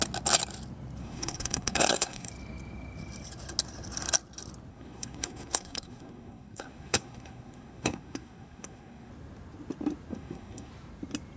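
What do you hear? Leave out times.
Metal camp cooking pot and lid being handled.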